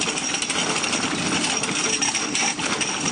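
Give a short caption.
Excavator-mounted hydraulic rotary drum cutter grinding into rock: a loud, steady grinding with a dense clatter of small impacts.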